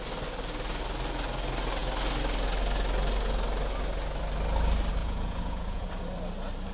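A vehicle engine running, growing louder to a peak about four and a half seconds in and then easing off.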